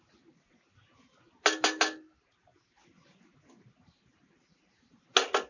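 A metal spoon clinking against metal cookware: a quick run of three ringing clinks about one and a half seconds in, then two more near the end.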